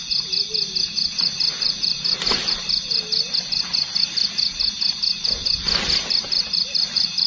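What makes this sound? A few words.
cricket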